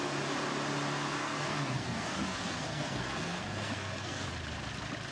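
Land Rover Defender engine working hard under load, its note rising and falling, as the truck ploughs through a deep muddy rut, with its wheels churning and splashing muddy water.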